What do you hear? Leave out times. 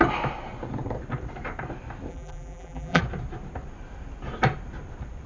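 Light handling noise of a wooden block and a metal bench clamp being worked on a workbench, with a few sharp clicks and knocks as the block is set and the clamp is tightened.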